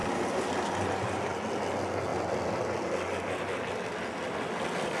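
Newqida G-scale model steam locomotive running steadily around a circular track with a light load. The motor, gears and wheels on the rails make an even mechanical whirr over a low hum.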